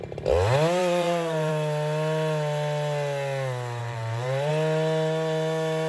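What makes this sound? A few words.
chainsaw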